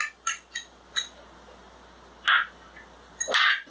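A metal spoon clinking and scraping against glass bowls as chopped coriander is scraped into the batter. There are a few light clicks in the first second or so, then two short scrapes, the second louder, near the end.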